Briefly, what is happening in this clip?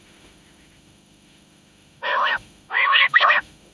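Common quail calling.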